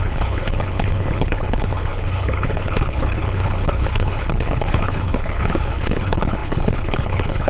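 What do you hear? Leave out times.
Rotax 912 ULS four-cylinder boxer engine and propeller of an Aeroprakt A22LS Foxbat ultralight running steadily, heard from inside the cockpit.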